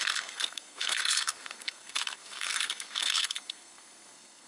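Die-cast toy train engines handled close up: a run of small clicks and light rattles as one is picked up and turned over, falling quiet about three and a half seconds in.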